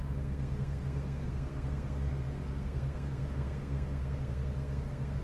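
Steady low machine hum under an even rushing hiss, unchanging throughout.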